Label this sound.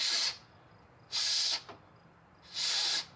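blowing air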